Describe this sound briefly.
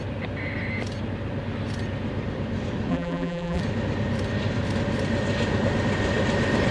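Amtrak California Zephyr passenger train approaching and passing on an upgrade.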